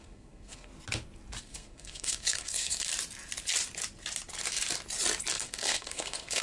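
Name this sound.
card pack wrapper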